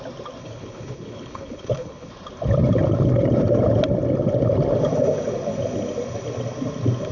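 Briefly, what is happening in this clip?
Scuba diver breathing through a regulator underwater.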